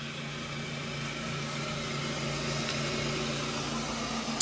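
A steady low hum with a light hiss over it, and a brief sharp hiss near the end.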